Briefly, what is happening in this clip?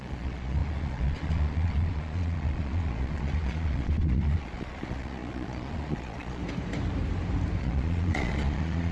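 Road traffic going by.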